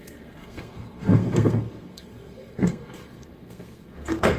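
Someone chewing a mouthful of pomegranate arils, whose seeds are hard, in three short bouts about one, two and a half and four seconds in, the first the loudest, after a sharp click at the start as the arils are picked from the fruit.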